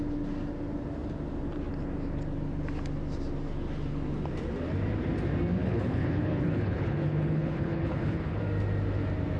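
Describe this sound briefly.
Scania L94UB bus's diesel engine and ZF automatic gearbox heard from inside the saloon as the bus drives.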